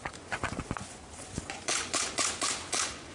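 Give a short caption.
Airsoft pistols firing.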